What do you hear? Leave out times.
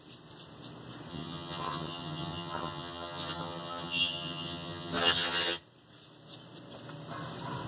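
A deck of tarot cards being shuffled by hand.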